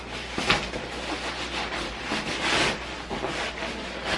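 Nylon fabric rustling and rubbing as a stuffed sack of clothes is pushed down into an Osprey Exos 58 backpack and the pack is tugged into shape, with a short sharp scuff under a second in and a louder rustle a little past halfway.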